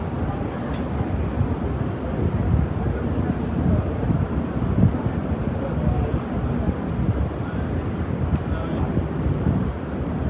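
Busy city street ambience: a steady low background noise of traffic, with passersby talking indistinctly.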